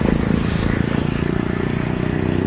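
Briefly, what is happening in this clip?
Road traffic passing close by: cars and small motorcycles driving past.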